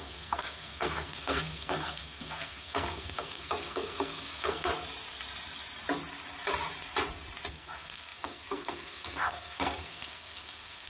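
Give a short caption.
Chopped onion, pepper and tomato frying in oil in a paella pan, sizzling steadily, with irregular scrapes and clicks of a long-handled metal spoon stirring against the pan.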